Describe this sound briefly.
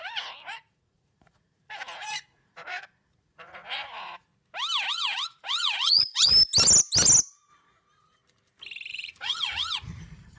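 Scaly-breasted lorikeet imitating a siren: short bouts of a whistled wail wavering up and down.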